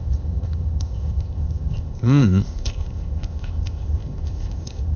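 Close-miked chewing of a soft mouthful of food, with small wet mouth clicks, and a brief hummed voice sound about two seconds in. A steady low hum runs underneath.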